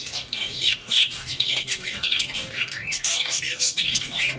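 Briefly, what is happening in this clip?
Aviary birds, cockatiels among them, chirping and squawking all together in a dense, overlapping chatter of short calls.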